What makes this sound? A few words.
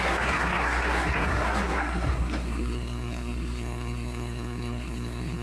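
applause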